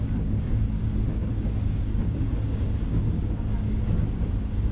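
Former Tokyu 8000 series electric commuter train running on the line, heard from inside the car: a steady, loud rumble of wheels and running gear on the track, with a faint steady hum.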